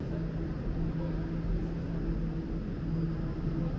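Subway station platform ambience: a steady rumble with a low droning hum that fades and returns several times.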